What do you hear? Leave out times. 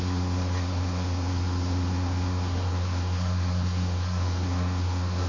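Glasair I RG light aircraft's piston engine and propeller running at takeoff and climb power, a steady low drone heard inside the cockpit.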